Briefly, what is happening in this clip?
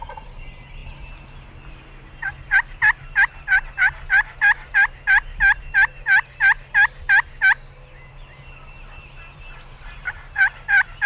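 Wild turkey calling.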